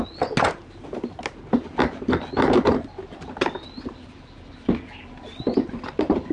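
Wooden pieces knocking and clattering, a curved pine strip being handled against wooden jig blocks on a plywood bench. A bird chirps a short rising note several times in the background.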